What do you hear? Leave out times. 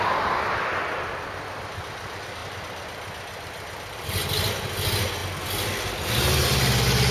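City street traffic noise.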